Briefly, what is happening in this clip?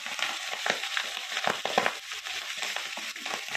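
Chicken feet deep-frying in a pan of hot oil: a steady sizzle with frequent sharp pops and crackles.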